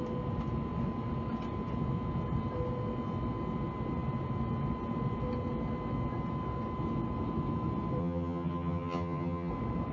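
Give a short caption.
Airbus A320neo cabin noise from a window seat beside the Pratt & Whitney geared turbofan in flight: a steady rush of engine and airflow with a steady high tone running through it.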